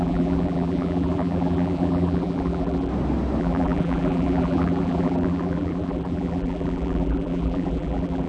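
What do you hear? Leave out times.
Seawater rushing and surging through an open hull door onto a ship's flooding lower deck, a loud, steady wash of water.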